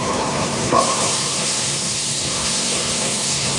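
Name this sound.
hiss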